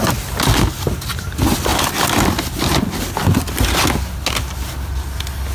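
Rummaging through a cardboard box of odds and ends: plastic DVD cases and other items clack and rustle as they are moved, with a few sharp knocks about a second in and again near the two-and-a-half-second mark.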